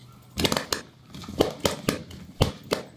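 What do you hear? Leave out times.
A small terrier bursting red latex balloons with its teeth one after another.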